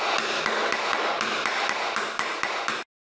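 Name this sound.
mallet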